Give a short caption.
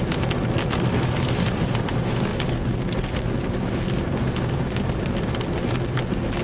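Heavy rain hitting a car's windshield and roof in sharp ticks, over a steady low hum of engine and road noise.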